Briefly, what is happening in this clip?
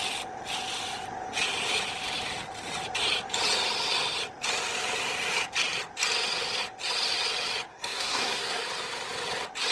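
Turning tool shaving a spinning wood blank on a lathe: a scraping, shaving noise in many short strokes over the steady hum of the running lathe.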